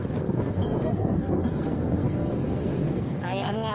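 Small motorbike engine running steadily while riding, a dense low rumble mixed with wind on the microphone. A man's voice starts near the end.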